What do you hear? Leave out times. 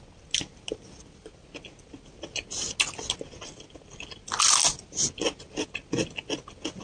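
Close-miked eating: chewing with sharp, crisp crunches from biting ridged salted potato chips.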